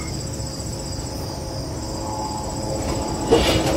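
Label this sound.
cricket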